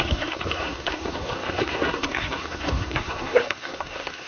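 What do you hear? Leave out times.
Footsteps crunching through dry leaf litter: an irregular run of small crackles and rustles.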